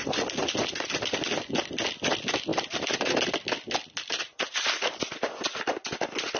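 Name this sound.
crackling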